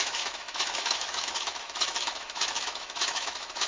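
Brother KG-93 garter carriage driving itself along a KH-965 knitting machine's needle bed while knitting ribbing, making a steady rhythmic mechanical clicking. A stronger click comes a little more than every half second as it works the needles.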